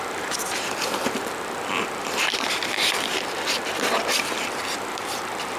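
Cardboard packaging being handled: rustling and scraping with a few sharp clicks and snaps as a card is worked out of a paper sleeve, busiest near the middle and loudest about four seconds in.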